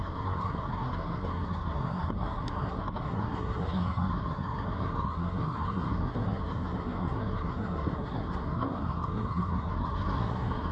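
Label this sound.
tractor engine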